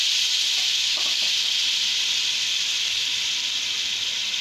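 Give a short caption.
Tomato paste tipped into hot oil and browned onions in an aluminium pot.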